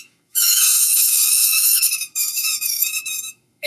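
Metal fork pressed against a block of dry ice, screeching loudly with a wavering, high multi-pitched squeal that starts about half a second in and stops after about three seconds. The ice is super-cooling the metal tines, and the carbon dioxide subliming where the tines touch it makes the fork vibrate.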